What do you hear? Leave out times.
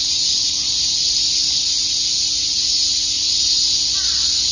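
Chorus of cicadas calling together, a steady, unbroken high-pitched hiss.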